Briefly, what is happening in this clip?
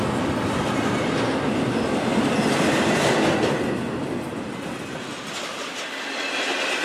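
Double-stack intermodal freight cars rolling past close by, the wheels clattering over the rail joints in a steady loud rumble.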